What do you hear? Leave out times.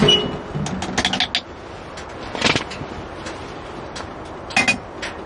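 Small kitchen-handling knocks and clicks: a plastic measuring spoon and a plastic coffee dripper tapping and being set against a stainless steel camp mug. There are a handful of short knocks.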